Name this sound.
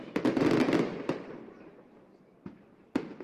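fireworks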